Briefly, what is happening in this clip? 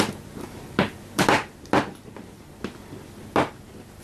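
An unplugged electrical cord whacked against a hardwood floor by a baby.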